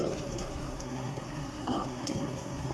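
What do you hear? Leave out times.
A steel ladle knocking against a steel pot a few times as it turns ras malai chhena balls over in boiling sugar syrup, with the syrup bubbling steadily underneath.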